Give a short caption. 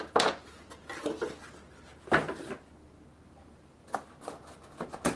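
Cardboard packing strips being lifted out of a solar panel box: rustling and scraping of cardboard.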